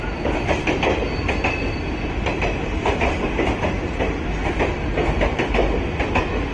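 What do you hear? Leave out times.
Indian Railways passenger coaches rolling past, with a steady rumble and wheels clicking irregularly over rail joints.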